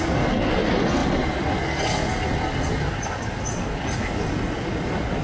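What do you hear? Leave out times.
Motorcycle running along a street: a steady low rumble of engine, road and wind noise buffeting the microphone.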